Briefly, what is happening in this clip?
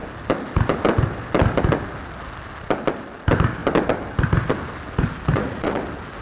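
Fireworks barrage.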